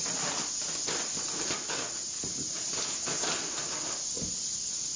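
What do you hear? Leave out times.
Steady high hiss of steam from a flameless self-heating cooker, its water-activated heating pack reacting beneath a pot of boiling water.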